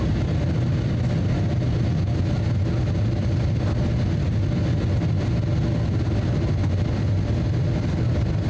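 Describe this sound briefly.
Steady in-flight cabin drone of a Boeing 777-300ER on approach, heard inside the cabin: a loud low rumble of airflow and its GE90-115B turbofan engines, with a few steady hums over it.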